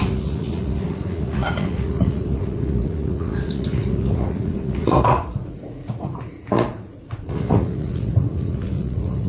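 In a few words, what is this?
whisk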